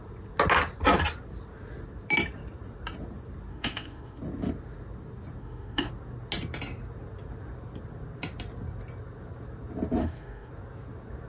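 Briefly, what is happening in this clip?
Metal terrarium tweezers and tools clinking against a glass cylinder and tapping on a tabletop: a series of sharp, irregular clicks and clinks.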